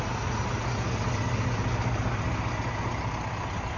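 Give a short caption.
A 2019 Volvo VNL semi truck's Volvo D13 inline-six diesel idling with a steady low drone.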